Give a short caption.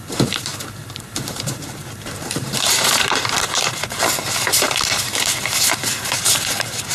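A sheet of origami paper being folded by hand: irregular rustling and crinkling, with short sharp clicks and crackles as the paper is opened, squashed and creased flat against the table.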